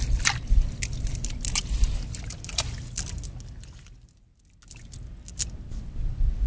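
Hands working through a wet cast net on sand: the mesh and sand crackling and squishing, with scattered sharp clicks over a low rumble. The sound cuts out briefly a little past halfway, then resumes.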